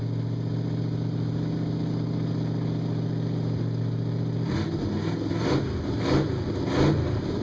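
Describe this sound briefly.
A hot rod's V8 engine idling steadily.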